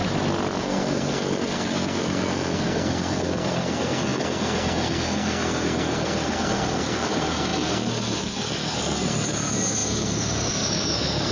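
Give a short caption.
Bell UH-1D Huey's Lycoming T53 turbine and two-blade rotor running on the ground with a steady rapid blade beat.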